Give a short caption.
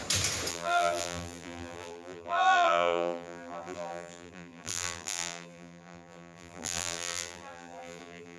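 Longsword blades striking each other in a fencing exchange.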